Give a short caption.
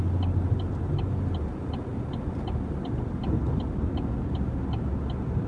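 Car cabin noise while driving.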